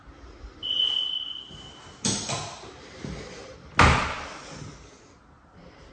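Doors being handled: a brief high squeak with a rubbing slide about a second in, a sharp knock, then a louder clack about four seconds in as a lever-handled closet door is opened.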